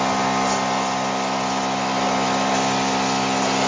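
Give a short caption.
Sisun portable pressure washer's small pump running with a steady hum while its spray hisses onto the truck's metal floor.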